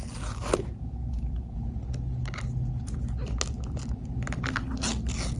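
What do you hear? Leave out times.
Paper tear-off seal on an iPhone box being pulled off.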